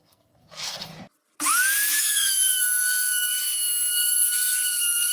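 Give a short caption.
Compact electric router running with a steady high whine while cutting grooves into plywood. It runs in three stretches with short quiet gaps.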